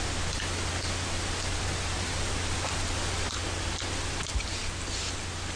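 Eating sounds: chewing and chopsticks against a plastic takeout tray of tteokbokki, heard as sharp clicks scattered about once every half second to a second, over a steady low hum.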